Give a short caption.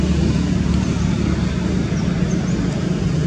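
Steady outdoor background rumble of distant road traffic.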